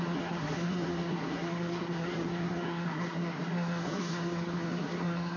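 Cabin noise inside a Toronto Rocket subway car slowing into a station: a steady low hum over running rumble, with a brief faint high tone near the end as it comes to a stop.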